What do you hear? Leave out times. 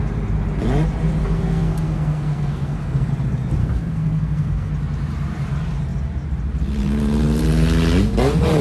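Honda S2000 four-cylinder engine in a Ford Model A rat rod revving hard.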